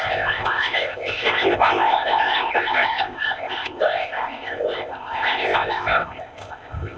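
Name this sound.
crowd chatter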